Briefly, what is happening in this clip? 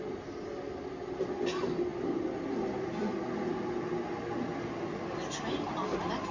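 Sydney Trains Waratah Series 2 electric train approaching and pulling into the platform, its motors whining on several steady tones.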